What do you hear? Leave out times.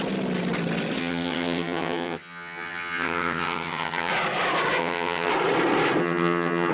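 Piston-engined propeller aircraft sounds.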